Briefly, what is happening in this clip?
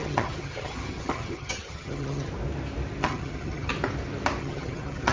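Metal spoon stirring squid in a nonstick pot, knocking and scraping against the pot several times at uneven intervals, over the steady bubbling of the simmering sauce.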